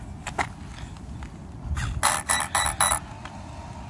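RC truck steering servo whirring in about six quick bursts past the middle, as it is worked back and forth from the transmitter. The servo spins but the horn does not turn, which the owner takes for a stripped servo horn.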